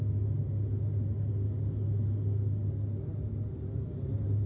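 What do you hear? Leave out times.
Cabin noise inside a Dash 8 Q400 turboprop airliner on final approach with the gear down. The six-bladed propellers make a loud, steady low drone that slowly swells and fades, over a rush of airflow.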